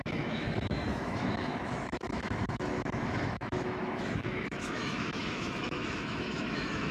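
Steady wind rush and road noise inside a moving car with a window open, with a few brief dropouts.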